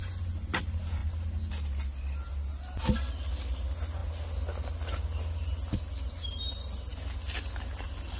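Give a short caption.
Steady, high-pitched insect chorus.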